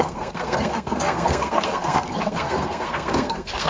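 A hand swishing and rubbing in shallow water at the bottom of a stainless steel pot, with small irregular splashes and clicks against the metal. It is the water test of thickened jaggery syrup, rolled under water to see whether it forms a ball.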